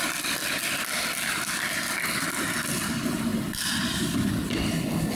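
Scattered audience clapping in a large hall, with one sharper knock about three and a half seconds in.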